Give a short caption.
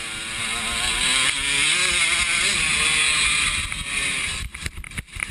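KTM motocross bike's engine racing, its pitch rising and falling again and again as the rider works the throttle and gears around the track, with brief dips in the sound here and there.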